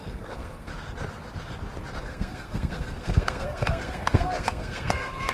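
Footfalls of a rugby league referee running with play, picked up on the microphone he wears: irregular low thuds with rustling, and faint player calls from about four seconds in.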